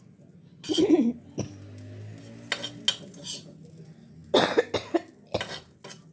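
A spoon knocking and scraping on an iron tawa as peas are scooped onto it: a run of sharp clinks and clatters, bunched together past the middle. A short cough about half a second in.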